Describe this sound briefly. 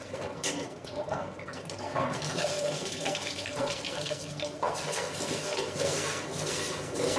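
Spatula scraping and knocking in a non-stick frying pan as fried onion-tomato masala is pushed out onto egg halves on a glass plate.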